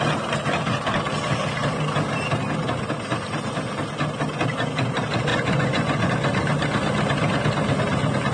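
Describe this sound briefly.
Tractor diesel engine running steadily under load as it drives a tractor-mounted reaper cutting standing wheat.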